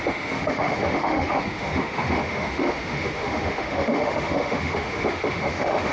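Passenger train coaches rolling past at close range: a continuous rumble with dense, irregular clattering of wheels on the rails, and a thin steady high-pitched tone over it.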